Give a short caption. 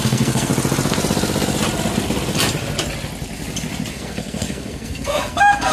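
A rooster crowing.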